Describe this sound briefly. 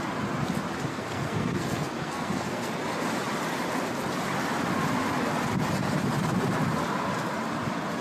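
Outdoor street ambience.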